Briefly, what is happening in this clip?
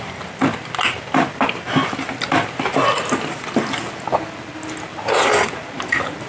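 Close-miked eating sounds of a person chewing a mouthful of rice and fish curry eaten by hand: many short wet clicks and mouth smacks, with a few longer, louder bursts.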